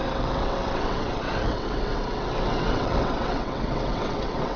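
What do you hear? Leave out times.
A BMW G 310 GS's single-cylinder engine running steadily as the bike climbs a steep, rough dirt track, its note mixed with a constant rumble and rush of noise.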